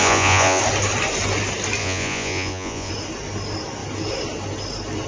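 Frothy boiled soapnut water poured from a steel bowl through a steel mesh strainer into a pot, a trickling splash that fades away about halfway through. After that, faint short high chirps repeat a little under twice a second.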